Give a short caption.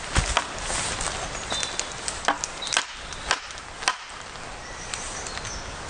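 Hand axe chopping into a log.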